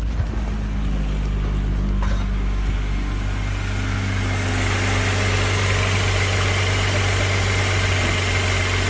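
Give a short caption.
Audi A6 C4's 2.6-litre V6 petrol engine (ABC) held at about 3000 rpm.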